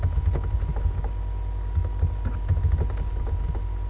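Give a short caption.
Computer keyboard typing: quick, irregular key clicks over a steady low electrical hum and a thin steady tone.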